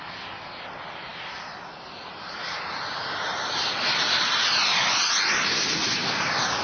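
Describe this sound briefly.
RC Futura model jet flying past: its engine noise is a steady rush that swells as it approaches.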